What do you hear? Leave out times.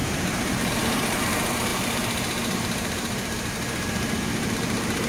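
Coffee processing machinery running steadily.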